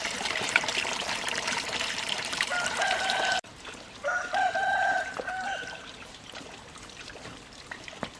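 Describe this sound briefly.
Water pouring faintly.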